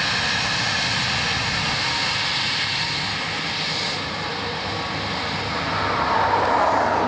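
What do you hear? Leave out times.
Airbus A330-300's twin Rolls-Royce Trent 700 jet engines running as the airliner rolls along the runway, a steady jet whine and rumble.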